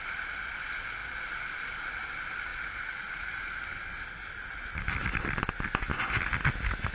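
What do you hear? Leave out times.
Road noise inside a moving car on a wet, snowy road: a steady hiss of tyres.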